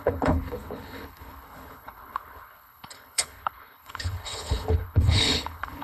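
Handling noise from a copper bus bar and its hanging bars being moved on a plastic tub: scattered light clicks and rubbing, with a sharp click partway through and a louder knock about five seconds in.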